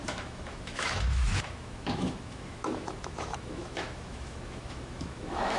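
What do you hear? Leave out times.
Handling noise as an upright vacuum cleaner's power cord is unwound and its plug pushed into a wall outlet: scattered clicks and rustles.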